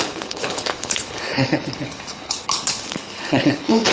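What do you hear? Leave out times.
Crinkling and rustling of a wrapper or bag being handled, a run of short crackles and clicks, with voices heard in between.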